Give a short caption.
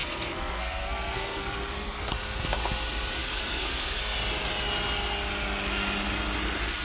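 Multiplex ParkMaster electric aerobatic model aeroplane, its motor and propeller whining overhead with the pitch rising and falling as it manoeuvres and passes by.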